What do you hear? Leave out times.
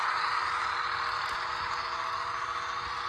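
HO-scale Walthers Mainline EMD NW2 model locomotive running on its track, the motor and helical gears whirring with a steady hum that fades gradually as it moves away.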